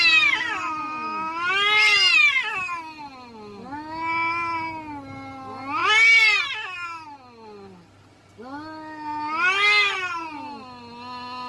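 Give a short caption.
Domestic cats yowling at each other in an aggressive standoff, the drawn-out threat caterwaul of a cat fight.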